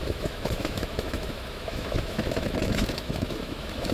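Nylon fishing bag being handled and opened on the bank: irregular crackly rustling and clicks, busiest a little before three seconds in.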